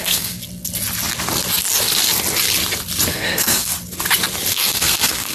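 Bubble wrap crinkling and rustling as it is unwrapped by hand, in a run of irregular crackles with a few louder ones.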